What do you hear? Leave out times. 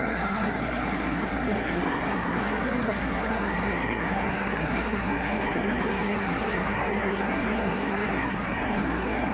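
Bobcat E10 mini excavator's diesel engine running steadily while the boom and bucket work.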